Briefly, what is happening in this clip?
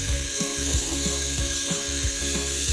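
Sliced vegetables sizzling in hot oil in a nonstick wok, stirred and tossed with a wooden spatula in quick repeated strokes against the pan.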